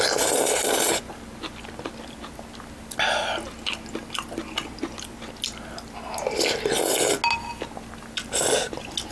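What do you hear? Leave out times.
Close-miked eating sounds from a person eating yukgaejang (spicy beef soup) and side dishes: chewing and smacking as many small wet clicks.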